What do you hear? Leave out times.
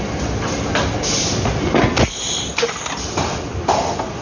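Automatic greyboard production line running: its belt conveyors and stacker make a steady mechanical rumble, with a humming tone that comes and goes.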